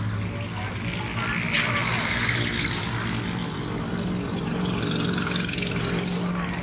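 Street traffic, mainly motorcycles passing on the road: a steady low engine hum throughout, swelling as vehicles go by about one and a half seconds in and again midway.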